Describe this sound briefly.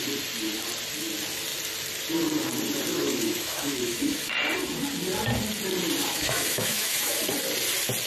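Sliced button mushrooms frying in butter in an enamelled skillet, a steady sizzle throughout.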